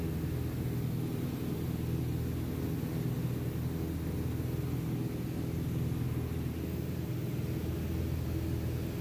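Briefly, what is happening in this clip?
Steady, even-pitched drone of a twin-engine propeller airplane's engines and propellers in cruise, heard from inside the cabin.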